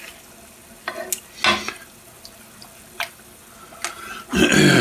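Metal tongs clicking and knocking against a frying pan as pieces of chicken are turned, a few separate sharp clicks. Near the end, a brief sound of a man's voice falling in pitch.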